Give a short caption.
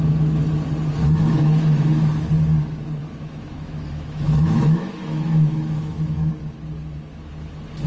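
Lexus LS400's 1UZ-FE V8 starting up right after a countdown and idling through a muffler-delete exhaust, its rear mufflers just cut off.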